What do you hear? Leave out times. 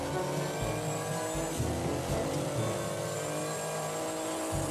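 A drag-racing school bus's engine held at high revs through a tyre-smoking burnout, with tyres squealing against the track.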